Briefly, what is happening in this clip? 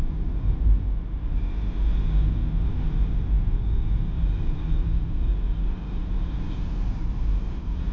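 BMW E46 320d's four-cylinder turbodiesel heard from inside the cabin while driving at a steady pace: a low, steady engine drone mixed with tyre and road noise.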